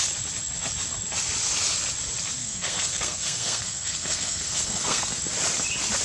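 Outdoor ambience over dry leaf litter: scattered crackles and rustles of leaves as the long-tailed macaques shift about, over a steady high-pitched whine, with a short chirp near the end.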